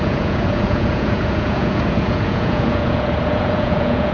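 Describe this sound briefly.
Steady machinery drone with a constant whine over a broad rushing noise.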